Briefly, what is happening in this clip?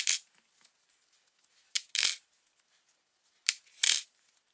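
Steel connecting-rod caps and bolts clinking and ringing as they are handled and set down on a workbench.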